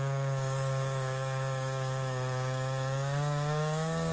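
Gas chainsaw running at full throttle with its bar cutting down through a log. The engine note is steady, its pitch rising slightly near the end.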